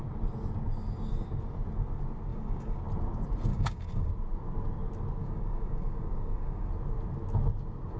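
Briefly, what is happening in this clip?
Steady road noise inside a Tesla electric car's cabin at highway speed: a low rumble of tyres and wind, with no engine sound.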